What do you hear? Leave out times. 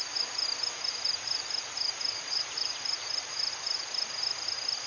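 Insects calling steadily.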